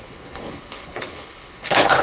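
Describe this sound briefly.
Soft rustling and scattered clicks.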